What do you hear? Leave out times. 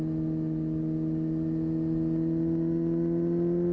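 Kawasaki Z900's inline-four engine through an Akrapovic carbon full exhaust system, pulling under load with its pitch slowly climbing.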